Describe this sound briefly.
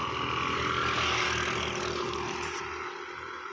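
Two 125 cc single-cylinder scooters, a Honda Activa 125 and a Suzuki Access 125, accelerating hard from a standing start at full throttle.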